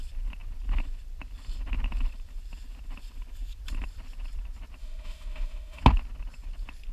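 Wind rumbling on the microphone, with scattered small clicks and scrapes of gloved hands working in wet sand, and one sharp knock about six seconds in.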